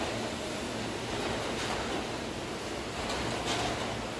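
New York City subway train running along the station platform, a steady loud rumble with a few sharp clicks of the wheels over the rail joints.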